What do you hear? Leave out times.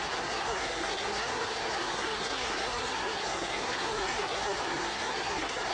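Standing locomotive running, a loud, steady, even rushing noise with no separate knocks or beats.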